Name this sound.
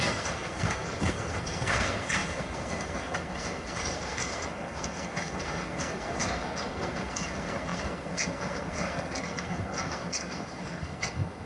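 horse hooves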